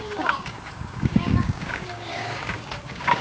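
A child bouncing and landing on a trampoline mat: soft thumps and knocks, the heaviest about a second in.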